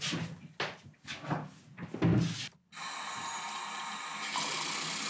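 A few short knocks and clinks, the loudest about two seconds in. Then water runs steadily from a kitchen tap into a drinking glass, getting a little louder partway through and cutting off suddenly at the end.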